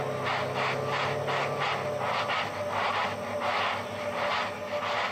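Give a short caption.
Space Shuttle orbiter rolling out on the runway and braking after touchdown.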